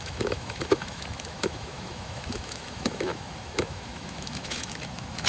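Scattered light clicks and knocks of hands handling parts. Near the end comes a short crinkly rustle, the plastic bag holding the replacement drive being handled.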